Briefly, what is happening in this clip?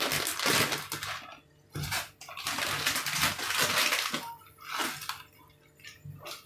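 Water bubbling at the boil in a steel pot on a gas stove.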